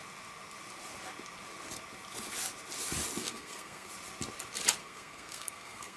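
Hands handling a velvet tablecloth laid over a clear plastic wrapper: soft rustling and crinkling of the cloth and plastic, louder around two and a half seconds in, with a short sharp crackle about four and a half seconds in.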